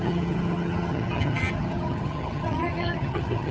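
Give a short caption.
Roadside traffic with voices talking over it.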